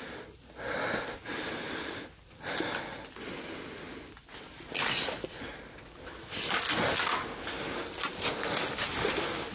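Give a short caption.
Irregular rustling, scuffing and knocks close to the microphone as someone moves through debris and handles objects.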